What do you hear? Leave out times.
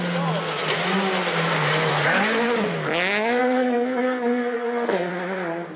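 Rally cars passing at speed one after another, their engines revving hard, the pitch climbing and dropping with each gear change and lift, over tyre and gravel noise.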